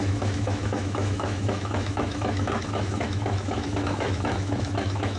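Metal meat grinder crushing Oreo cookies and pushing the crumbs out through its plate: dense, irregular crunching crackles over a steady low hum.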